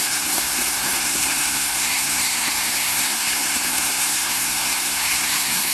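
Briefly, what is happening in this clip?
Frogs calling.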